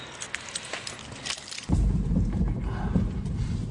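Light clicks and rustling from handling, then about halfway through a sudden switch to a steady low rumble inside a car's cabin.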